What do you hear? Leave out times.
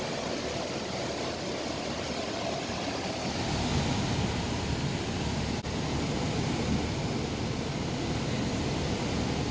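Light single-engine propeller plane running steadily, heard inside the cabin.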